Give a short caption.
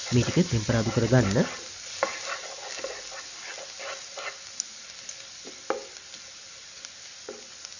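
Chopped garlic and ginger sizzling in hot oil in a nonstick wok. A wooden spatula stirs them, scraping and tapping against the pan now and then.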